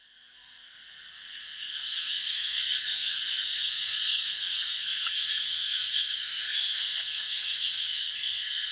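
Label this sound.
insects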